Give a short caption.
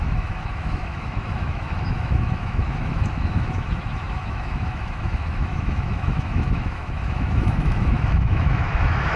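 Traffic on a highway heard from a road bike, with steady wind rumble on the action camera's microphone.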